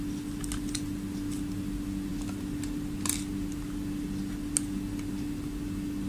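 Steady low hum with a few faint clicks and taps as multimeter test probes are handled and touched to a small component's leads; the clearest tap comes about three seconds in.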